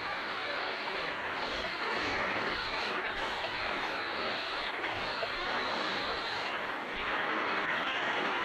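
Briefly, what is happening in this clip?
Steady noise of automatic assembly machines in a radio factory, with no distinct strokes.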